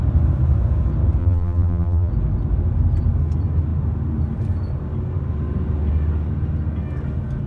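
Cabin noise of a Renault Kangoo's 1.5 dCi four-cylinder diesel, with road and wind noise, as the van slows from about 100 km/h: a steady low rumble that fades gradually.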